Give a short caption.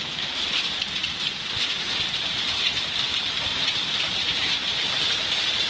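Heavy, wind-driven rain pouring down in a severe thunderstorm.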